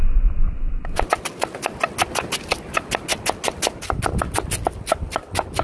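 Large kitchen knife shredding a red cabbage on a wooden cutting board: quick, even crisp cuts, about six a second, the blade tapping the board with each stroke, starting about half a second in.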